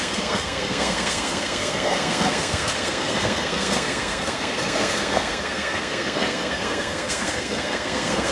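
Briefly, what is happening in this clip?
Intermodal container freight train's wagons rolling past at speed, a loud steady rumble with the wheels clattering over rail joints.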